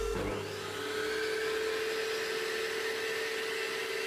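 Table saw switched on about half a second in, its motor winding up with a rising whine and then running steadily at speed. Under it is the steady hum of a dust collector that is already running.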